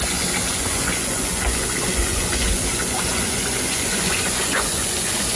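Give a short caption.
High-pressure misting nozzles along a pergola spraying fine mist with a steady, quiet hiss.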